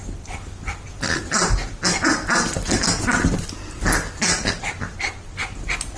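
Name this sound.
squeaky toy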